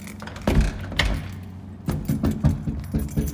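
Clattering knocks and rattles from a phone being handled and carried, in a quick cluster about a second in and a faster run in the second half, over a steady low hum.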